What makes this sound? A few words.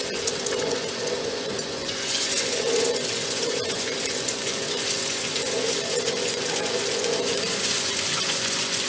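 frying food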